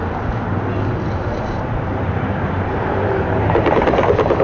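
Steady road-traffic rumble, with a louder burst of rapid clattering about four seconds in.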